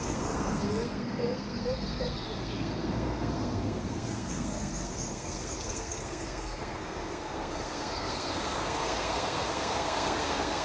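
Outdoor nature ambience: a steady rushing noise with high bird chirps and trills at intervals, starting suddenly as the sound comes in.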